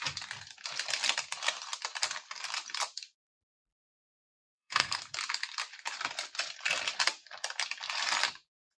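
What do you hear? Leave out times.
Clear plastic bags of small plastic building pieces being crinkled and handled, with many small clicks as the loose pieces shift inside.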